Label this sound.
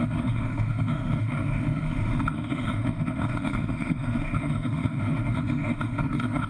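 iceboat runners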